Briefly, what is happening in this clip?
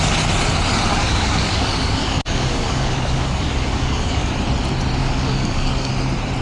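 City street traffic: a steady rumble of passing cars and heavy vehicles under a constant hiss.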